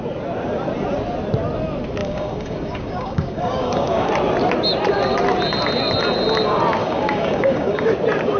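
Football stadium crowd and players shouting. The crowd gets louder about three seconds in, with a thump just before, sharp claps in the second half and a steady high tone lasting about two seconds around the middle.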